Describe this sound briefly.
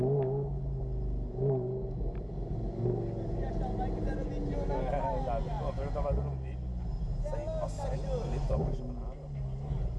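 Audi R8 engine running as the car drives slowly in traffic, its pitch rising and falling several times as it speeds up and eases off.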